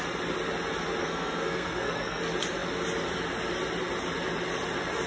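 Steady low hiss and hum of room tone, with one faint click about two and a half seconds in.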